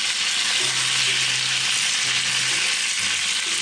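Slices of pork neck and dumplings frying in oil in a pan, a steady sizzle.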